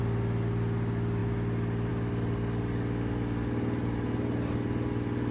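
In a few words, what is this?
car engine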